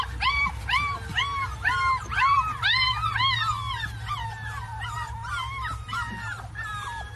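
A puppy whining in a rapid series of short, high-pitched cries, about two or three a second, which grow fainter and more wavering in the second half.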